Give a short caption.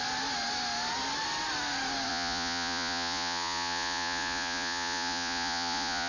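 FPV quadcopter's brushless motors and propellers, heard from the onboard camera as a loud buzzing whine whose pitch rises and falls continually with the throttle.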